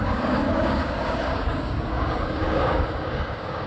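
Twin-engine jet passing overhead on approach with its landing gear down, its turbofans making a steady rushing roar with a deep rumble underneath, swelling slightly about three seconds in.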